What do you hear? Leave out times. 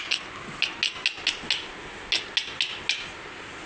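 Glass bangles clinking on a wrist as the hands move.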